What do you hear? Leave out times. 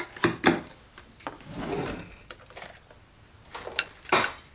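Kitchen handling sounds: a plastic blender jar set down on its base, with a few sharp knocks and clunks and a short rustle in between.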